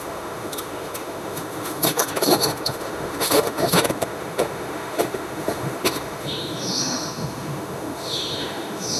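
A great tit's beak and feet on a metal balcony rail: a series of sharp taps and clicks, loudest about two to two and a half seconds in and again about three and a half seconds in. Short, faint, high sounds follow in the second half.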